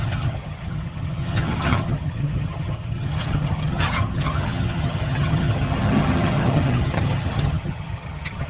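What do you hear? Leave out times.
Lifted first-generation Toyota 4Runner rock crawler's engine running at low revs as the truck crawls over boulders.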